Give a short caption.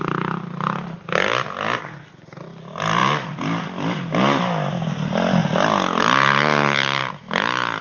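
Kawasaki 450 dirt bike's single-cylinder four-stroke engine revving hard and backing off over and over as it is ridden around a tight dirt track, its pitch rising and falling with each burst of throttle.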